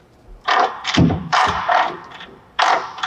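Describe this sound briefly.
Metal clanks, clicks and rattles as V-belts are worked by hand off a lathe motor's multi-groove pulley.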